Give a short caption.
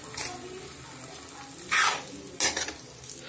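Steel spoon stirring potato and soya-chunk gravy in a kadhai just after hot water was added, with a faint sizzle.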